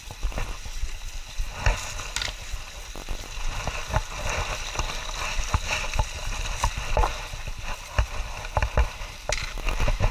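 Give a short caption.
Footsteps crunching and scraping over loose rock and gravel, with brush brushing past and knocks from the handheld phone; the steps are irregular, with a few louder knocks.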